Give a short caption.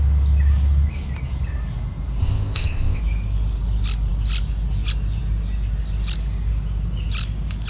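Steady high-pitched insect drone of crickets or cicadas.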